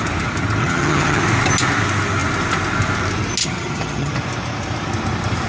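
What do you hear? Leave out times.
Steady engine and road noise heard from inside a moving vehicle, with scattered rattles and clicks from the cabin.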